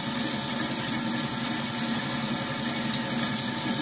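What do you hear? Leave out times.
GS260 automatic metal-cutting band saw running steadily as its blade cuts through a clamped workpiece, a constant whine over the drive's hum.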